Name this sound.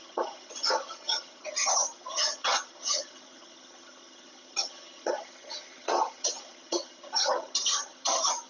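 spatula stirring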